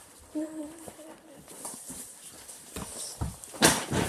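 A short laugh, then handling noise from a phone being moved about, with small clicks and a loud knock near the end.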